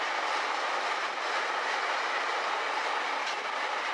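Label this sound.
freight train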